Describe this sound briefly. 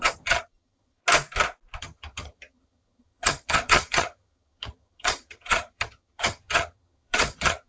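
Clover 810S manual typewriter being typed on.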